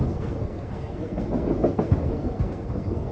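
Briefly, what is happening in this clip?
Inside an Alstom X'Trapolis electric train car running at speed: a steady rumble of wheels on the track.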